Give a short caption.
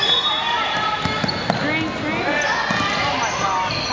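Youth basketball game in a gymnasium: a basketball bouncing on the hardwood court amid players' and onlookers' voices, echoing in the large hall.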